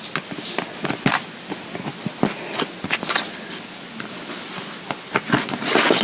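Plastic Lego pieces clicking and knocking as they are handled and fitted together: scattered sharp clicks, with a cluster of them around four and a half to five and a half seconds in.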